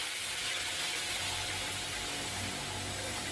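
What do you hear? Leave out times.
Pork pieces sizzling in a wok as soy sauce is added.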